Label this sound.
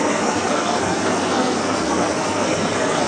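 stream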